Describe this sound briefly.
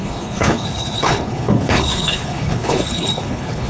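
Irregular metallic clanks and clinks as metal casting moulds and small cast sleeves are handled and set down, some knocks ringing briefly.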